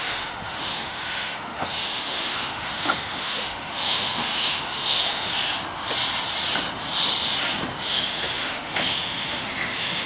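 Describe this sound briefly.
Small industrial tank steam locomotives moving slowly in light steam: steady steam hiss with regular exhaust beats.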